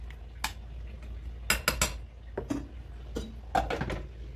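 A steel ladle and stainless-steel cookware clinking: a ladle scraping and knocking against a pot and a small steel bowl as cooked chana dal is scooped out, then a pot lid set back on, with about nine sharp clinks. A steady low hum runs underneath.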